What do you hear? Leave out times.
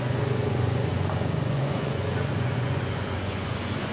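A motor vehicle engine running nearby.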